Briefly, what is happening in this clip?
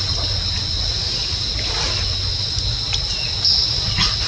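Steady high insect drone in two close, even pitches, over a low rumble and scattered faint clicks and rustles.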